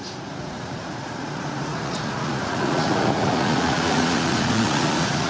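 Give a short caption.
A road vehicle passing by.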